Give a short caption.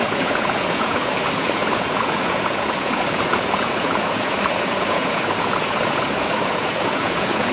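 Mountain river flowing: a steady, even rush of water with no breaks.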